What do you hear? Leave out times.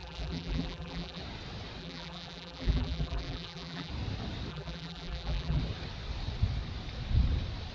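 Heavy rain falling as a steady hiss.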